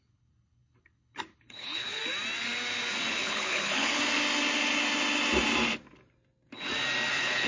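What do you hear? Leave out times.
Cordless drill/driver driving #8 × 2-inch Torx-head screws through a 3D-printed plastic tool rack into a wooden bench.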